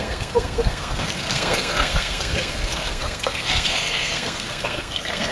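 African elephants drinking: faint trickling and dribbling of water drawn up and let out by their trunks, with scattered small clicks.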